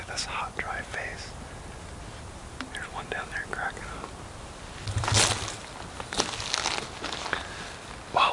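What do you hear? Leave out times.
Hushed, partly whispered talk between people, too quiet for the words to come through.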